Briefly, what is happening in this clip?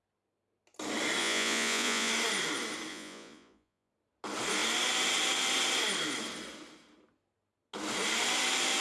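Ninja blender liquidising chopped fruit and vegetables with a little water: two short bursts that wind down as they stop.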